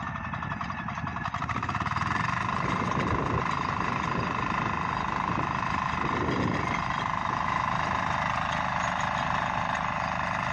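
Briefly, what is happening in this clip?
Walk-behind motor tillers running steadily as they churn the soil around the trees.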